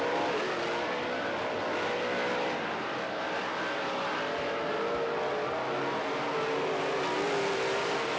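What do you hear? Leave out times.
A field of dirt-track modified race cars running at speed, several engines together in a steady mix whose pitch wavers up and down as the cars circle the track.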